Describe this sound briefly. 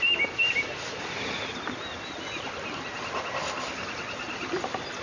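A songbird singing outside.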